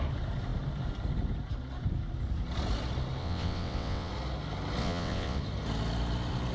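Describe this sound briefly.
Heavy vehicle engine running steadily.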